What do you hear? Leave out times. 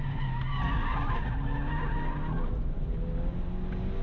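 Stock 2014 Ford Fiesta ST's turbocharged 1.6-litre four-cylinder, heard from inside the cabin, with the revs rising and falling as the car is driven hard through an autocross course. The Bridgestone RE-71R tyres squeal through the corners.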